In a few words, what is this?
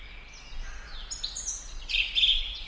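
bird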